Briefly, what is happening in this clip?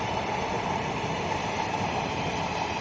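Express train's passenger coaches rolling past on the rails with a steady rumble that grows slightly louder.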